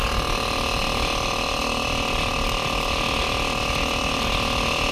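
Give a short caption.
A kayak's motor running steadily at an even pitch.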